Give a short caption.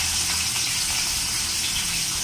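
Water running steadily from a kitchen tap, a constant hiss.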